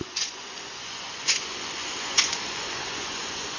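Pump-pressure sprayer wand misting water onto a tray of succulent cuttings: a soft, steady spray hiss, with three brief sharper spurts.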